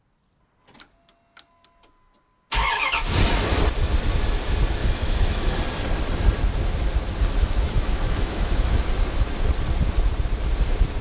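Dodge Ram's 5.9 Magnum V8 engine running under the open hood, a loud steady rush with a low rumble that cuts in suddenly about two and a half seconds in; before it only a few faint clicks from the filler neck and bottle.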